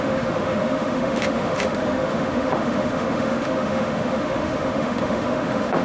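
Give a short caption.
Chili simmering in a pan on forge coals.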